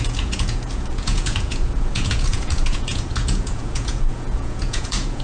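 Typing on a computer keyboard: quick keystrokes in short runs with brief pauses as a command is entered.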